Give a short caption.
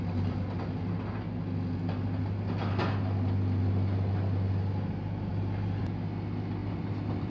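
A skid-steer loader's engine running steadily under work, with scattered sharp knocks.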